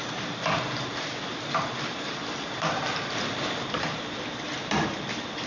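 Hot oil sizzling steadily as spinach-and-gram-flour batter fritters deep-fry in a non-stick pan. A wire mesh skimmer stirs them, knocking sharply against the pan four times.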